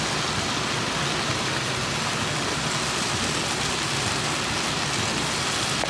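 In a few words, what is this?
stew pot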